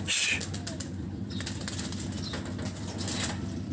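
Pigeons' wings flapping as they take off, with one loud burst of wingbeats just after the start and a fainter one a little past three seconds.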